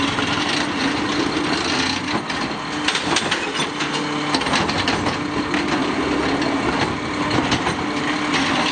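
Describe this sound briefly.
Garbage truck's diesel engine running.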